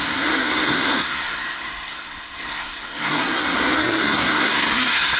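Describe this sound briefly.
Motocross bike engine heard from an onboard camera on a lap of a dirt track. The engine revs up in rising bursts several times and drops off between them, under a loud rush of wind, with short knocks from the bike over the dirt.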